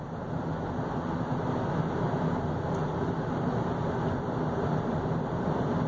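A steady low rumbling noise with a faint hum in it, swelling over the first second or so and then holding level.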